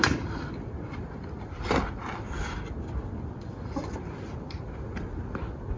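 Cooked flatbreads and a long wooden stick being handled on a cloth-covered tray: soft scrapes and rustles, sharpest at the start, with another scrape about one and a half seconds in, then a few faint clicks.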